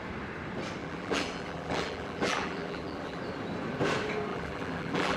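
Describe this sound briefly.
Passenger train running, heard from a carriage window.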